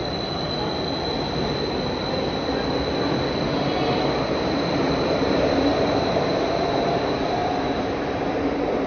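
Athens ISAP Line 1 electric train running past on the tracks: a steady rolling rumble with a steady high-pitched whine, which fades out about seven and a half seconds in. Near the end a louder rumble with clicks cuts in.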